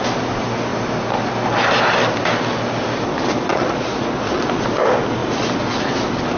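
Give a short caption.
Irregular light clicks and crinkling, the sound of caramel wrappers being handled, with a few sharper taps along the way.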